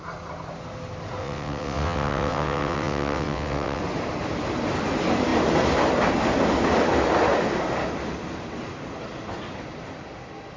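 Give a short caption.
Diesel multiple unit passenger train (power set) approaching and running past: a low engine drone grows louder.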